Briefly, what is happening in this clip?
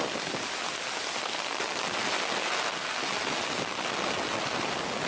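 Heavy hurricane rain pouring onto open creek water, a dense steady hiss of drops hitting the surface.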